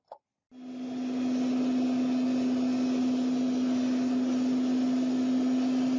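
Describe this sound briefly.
Homemade furnace running at full heat.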